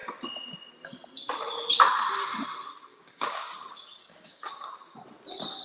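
Frontenis rally: the ball cracks off rackets and the fronton wall in about five sharp hits, roughly a second apart, the loudest about two seconds in. Each hit rings out in the court's echo.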